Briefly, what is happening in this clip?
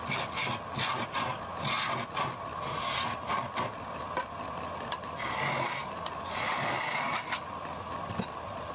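Wood lathe running with a steady hum while a hand-held turning tool scrapes and cuts a spinning wooden jar blank, shaping its outside and hollowing its mouth. The cutting comes in uneven scrapes.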